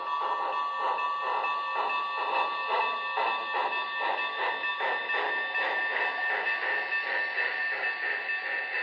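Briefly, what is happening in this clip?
HO scale model of the Union Pacific Big Boy 4014 steam locomotive running past with a train of freight cars.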